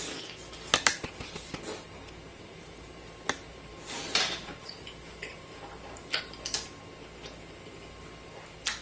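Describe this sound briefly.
Close-miked eating sounds: chewing with wet lip smacks and sharp mouth clicks, coming in short irregular bursts over a low steady hum.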